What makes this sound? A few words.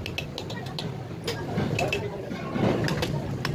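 engine parts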